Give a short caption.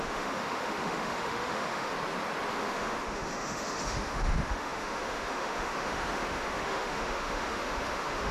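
River rapids rushing steadily.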